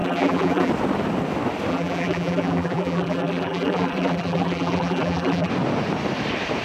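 Airbus A319-111's CFM56-5B turbofan engines running at low taxi power as the airliner rolls past, a steady rushing noise with wind buffeting the microphone.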